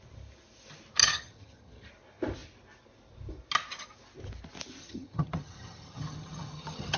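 A toy Miele washing machine being handled and moved on a stone worktop: a series of sharp plastic clicks and knocks, the loudest about a second in. From about five and a half seconds in there is a low rumble as it is shifted and turned.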